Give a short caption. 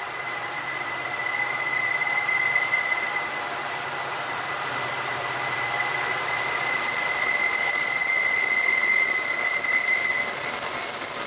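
Diesel-hauled grain train approaching, growing steadily louder, its steel wheels giving a steady high-pitched squeal that strengthens as it nears.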